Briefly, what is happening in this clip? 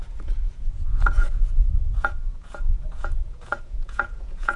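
A run of about twenty sharp knocks from food preparation, each with a short ringing tone.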